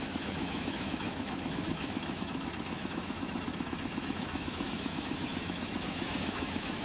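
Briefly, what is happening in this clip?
Engine-driven paddy drum thresher running steadily, its small engine and spinning spiked drum going together, with a hiss that swells and fades as rice sheaves are held against the drum and the grain is stripped off.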